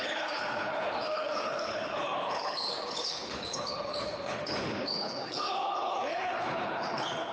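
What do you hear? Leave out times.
Basketball game play in a large echoing gym: the ball bouncing on the wooden court and players and coaches shouting to one another, on and off throughout.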